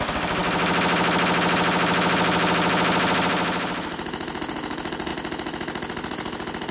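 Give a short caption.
M249 SAW light machine gun firing long bursts of fully automatic 5.56 mm fire, the shots coming in a rapid, even stream.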